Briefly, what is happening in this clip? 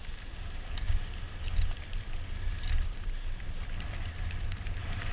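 Bicycle tyres rolling over a snow-covered road with a crackly hiss, over a constant low rumble of wind on the microphone.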